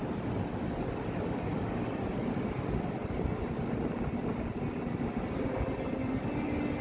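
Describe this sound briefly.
Siemens Taurus (MÁV class 470) electric locomotive at a standstill with its cooling fans running steadily.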